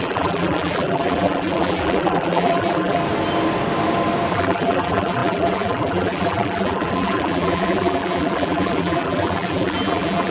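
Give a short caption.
RYOBI 758P eight-colour long-perfecting UV sheetfed offset press running at production speed: a loud, steady mechanical drone with a few steady whining tones over it.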